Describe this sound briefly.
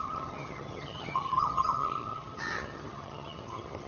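Male Asian koel singing its rising koo-Ooo call, repeated several times.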